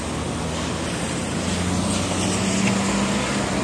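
Low hum of a motor vehicle engine running, swelling a little about halfway through, over a steady hiss of rain.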